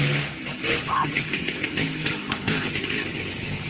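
Indistinct talking over a small engine running in the background.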